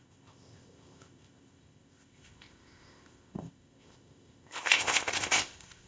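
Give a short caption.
A deck of tarot cards being riffle-shuffled by hand, four quick riffles in all.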